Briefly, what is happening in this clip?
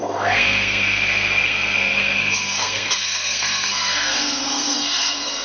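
Small table saw starting up with a rising whine.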